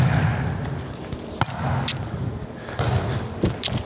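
Volleyball struck with forearm passes and bouncing on a gym floor: a string of sharp thumps over a few seconds.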